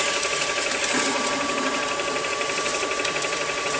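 X-Rite DTP41 strip-reading spectrophotometer's transport motor running with a steady whir and a held whine as it draws a colour chart strip through to be read, with a small click about a second in.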